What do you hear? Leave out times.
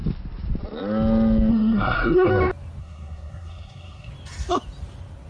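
Gusty wind rumbling on the microphone.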